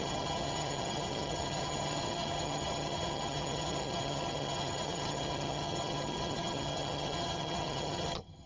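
UH-60 Black Hawk helicopter heard from inside the cabin in flight: a steady low rotor and engine rumble under a steady high whine of several tones. It cuts off abruptly with a sharp click near the end.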